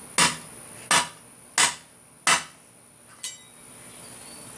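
A shovel blade strikes hard and repeatedly on a fidget spinner lying on concrete. There are four sharp hits about two-thirds of a second apart, then a faint tap about a second later.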